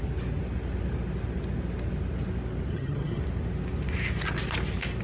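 Glossy photobook pages handled and turned, giving a few brief rustles and a sharp snap or click about four to five seconds in, over a steady low rumble.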